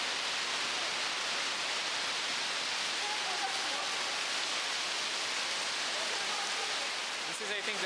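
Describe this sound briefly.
Steady rush of flowing water, even and unbroken, with faint voices now and then.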